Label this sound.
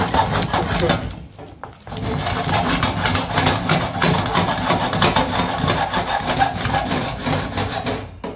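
spoon stirring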